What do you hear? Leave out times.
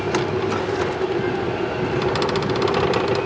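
Wiegand summer-toboggan bob rolling down its stainless-steel trough: a steady rumble with a constant hum and scattered clicks.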